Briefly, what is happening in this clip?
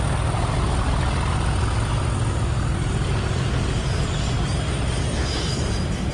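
Direct Rail Services Class 37 diesel locomotive passing close by with a train of rail crane vehicles. Its English Electric V12 engine gives a heavy low drone over the continuous rumble of wheels on the rails, with faint wheel squeal.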